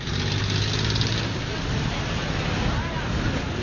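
City street traffic: a steady rumble of vehicle engines and road noise that fades in at the start, with faint voices mixed in.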